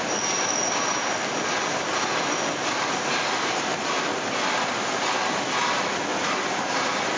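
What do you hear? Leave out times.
Steam-hauled train behind LNER Peppercorn A1 Pacific 60163 Tornado rolling slowly into a station.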